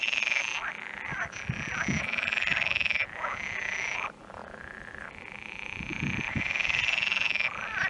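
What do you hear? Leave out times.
A chorus of many frogs calling, with overlapping repeated croaking cries.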